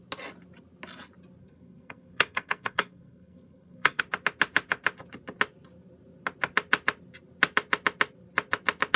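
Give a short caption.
Chef's knife chopping and mincing garlic on a cutting board.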